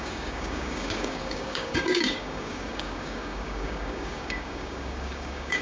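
Glass blender carafe and its lid being handled: a few light clinks and knocks, a quick cluster about two seconds in and two more near the end, some with a brief glassy ring.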